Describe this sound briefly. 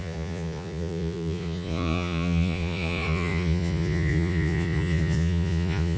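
Vehicle engines running.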